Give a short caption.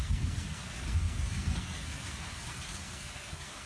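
Heavy rain pouring steadily.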